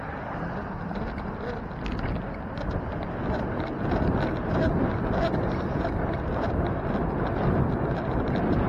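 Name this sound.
wind noise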